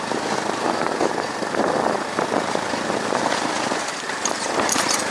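Motorcycle riding over a rutted dirt track: the engine runs under a steady wash of noise, with frequent knocks and rattles as the bike jolts over bumps.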